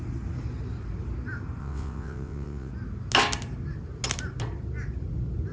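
Welding rod scratched against a steel plate on a car battery through jumper cables, sparking in short crackles about three seconds in and again two or three times a second later. The arc never holds; the rod only heats to a red glow, which the welder puts down to maybe not enough current.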